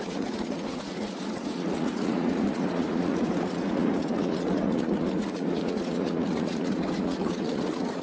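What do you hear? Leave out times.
Donkervoort D8 GTO RS's turbocharged Audi five-cylinder engine running at speed on track, heard from the open cockpit under a heavy, steady rush of wind on the microphone.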